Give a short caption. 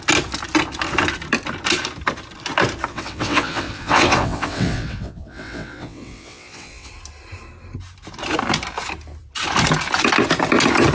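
Irregular clicks, taps and rustles of copper cable conductors and plastic breaker parts being handled in an old consumer unit as it is stripped out.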